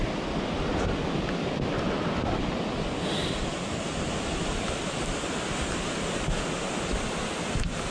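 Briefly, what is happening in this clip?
Steady rain and wind in a forest, heard under an umbrella: a constant even hiss, with a few louder drops landing as sharp taps now and then.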